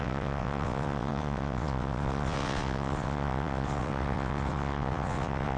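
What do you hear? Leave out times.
Steady rumble of road traffic and vehicles.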